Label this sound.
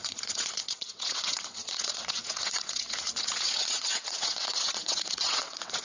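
foil wrapper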